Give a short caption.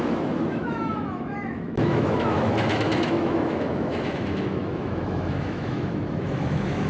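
Rocky Mountain Construction (RMC) roller coaster train running along its track with a loud, continuous rumble.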